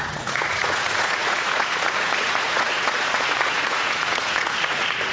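Audience applauding. Many hands are clapping, and the applause gets much stronger under half a second in, then holds steady.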